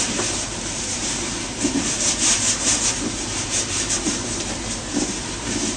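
Soft rustling of a towel blanket being pulled and smoothed over a person lying on a massage table, with a few brief swishes about one and a half to two and a half seconds in.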